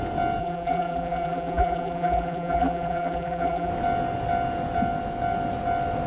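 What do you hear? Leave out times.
Japanese railway level-crossing warning bell ringing in a rapid, even, repeating ding, warning that a train is approaching.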